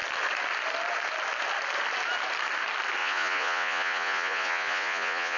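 Theatre audience applauding: a steady, dense patter of many hands clapping.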